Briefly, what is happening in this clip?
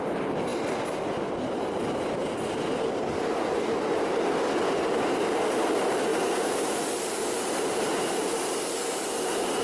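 An R160 subway train approaching through the tunnel and pulling into the station.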